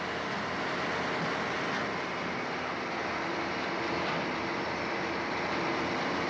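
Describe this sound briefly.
Salem 1600 coal auger drilling machine running steadily under load, its engine driving a 36-inch cutting head into the coal seam while the turning auger carries broken coal out onto the pile.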